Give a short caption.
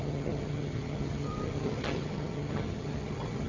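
Steady hum of a plastic injection moulding machine running, with a few sharp clicks and knocks.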